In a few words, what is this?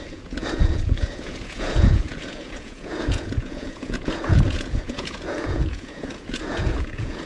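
breathing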